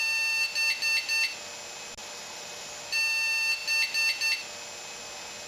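Computer POST beep code from the motherboard's speaker: one long beep followed by three short beeps, played twice over a steady background noise. This is an error pattern, the sign that the power-on self-test has found a hardware fault.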